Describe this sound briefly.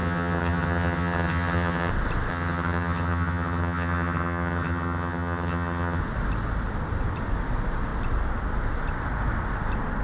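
City road traffic at a busy intersection, with cars passing across in front. The low rumble sounds like wind on the microphone.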